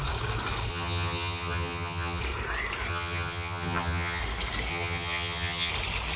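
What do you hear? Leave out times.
Water splashing steadily from a small spout in a stone wall into a basin, over a low steady rumble.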